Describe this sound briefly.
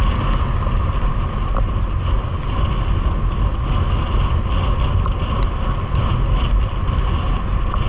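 Motorcycle engine running at steady, low revs on a slow downhill ride, under an even hiss of wind and wet road.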